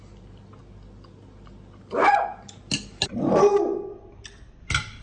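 A pet dog barking loudly several times, starting about two seconds in, with sudden sharp barks loud enough to startle.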